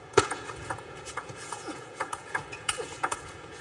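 Table tennis ball clicking off the rackets and the table during a rally: a string of sharp, irregularly spaced ticks, the loudest about half a second in, over a faint steady hum of the hall.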